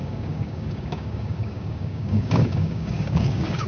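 Car in motion heard from inside the cabin: a steady low engine and road rumble, with a few light clicks and a brief louder knock about two and a half seconds in.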